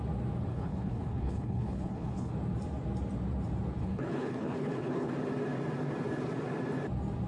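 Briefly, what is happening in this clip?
A steady low hum with a hiss, with faint, irregular high clicks of grooming scissors snipping through a dog's curly coat.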